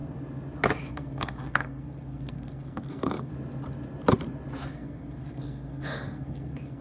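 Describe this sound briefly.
Scattered clicks and crinkles of a plastic honeycomb container and disposable plastic gloves being handled, over a steady low hum.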